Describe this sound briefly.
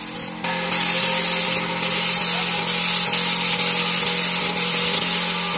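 Gravity-feed air spray gun hissing as it sprays finish onto wood, the hiss cutting out briefly several times when the trigger is let off. A steady low hum runs underneath.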